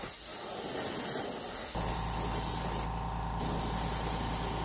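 Airbrush spraying paint onto a lure, a steady airy hiss that breaks off briefly about two and a half seconds in. About one and a half seconds in, a small motor starts a steady hum and keeps running.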